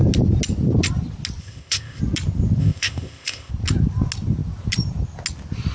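Flint and steel being struck together, a run of about fifteen sharp scraping clicks at roughly three a second that stop about five and a half seconds in: repeated strikes to throw sparks onto char cloth and jute tinder.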